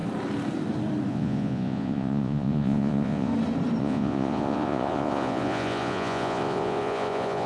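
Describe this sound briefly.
A pack of vintage modified race cars racing on a short oval at full throttle just after the green flag.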